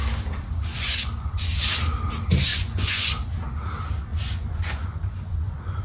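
A few short rubbing swishes in a row, between about a half and three and a half seconds in, over a steady low hum.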